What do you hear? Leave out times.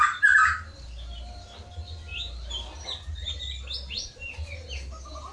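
Medan-type white-rumped shama (murai batu) singing.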